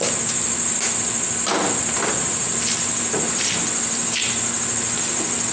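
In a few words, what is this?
insects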